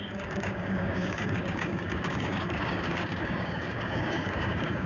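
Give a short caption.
A bus driving at speed, heard from inside through the open window: engine running under loud road and wind noise, with many short rattles from the bus body throughout.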